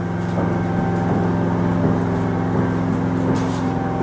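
Generator engine running with a steady, unchanging drone.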